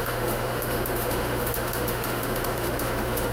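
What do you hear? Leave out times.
Cockatiels splashing in shallow dishes of water, flapping and shaking their wet wings: an irregular patter of small splashes and droplet ticks over a steady low hum.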